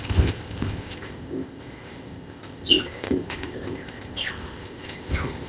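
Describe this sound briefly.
Budgerigars squawking in repeated loud bursts, the birds' reaction to a hand reaching into their cage.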